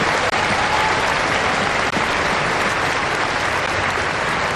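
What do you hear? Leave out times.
A large audience applauding, a steady, even clapping.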